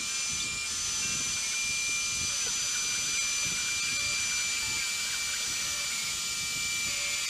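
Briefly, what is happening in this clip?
Dremel rotary tool spinning on a homemade stepper-driven CNC mill, a steady high-pitched whine as it engraves a tile.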